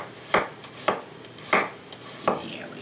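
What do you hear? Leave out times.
Chef's knife chopping an onion on a wooden cutting board.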